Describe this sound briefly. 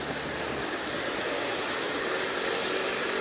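City street traffic.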